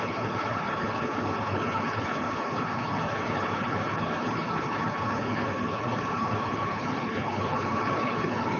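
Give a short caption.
Automatic TIG pipe circular-seam welder at work.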